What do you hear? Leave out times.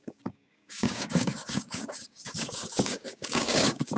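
Cardboard scraping and rustling: sealed hobby boxes sliding against their cardboard shipping case and against each other as they are pulled out and stacked. The sound comes in irregular bursts with short pauses between them.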